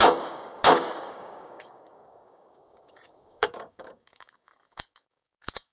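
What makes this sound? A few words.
pistol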